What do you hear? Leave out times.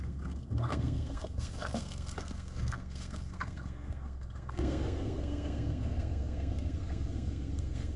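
Elk crunching and chewing carrots at a part-open car window: a run of short, sharp crunches over the low hum of the idling car.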